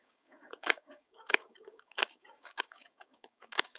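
Dry, dead stalks of Autumn Joy sedum snapping off at the base as they are cleared: a string of short, crisp cracks, about one every half second to second.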